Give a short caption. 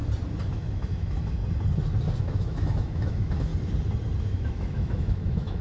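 CSX freight train of double-stack container well cars rolling past: a steady heavy rumble of wheels on the rails.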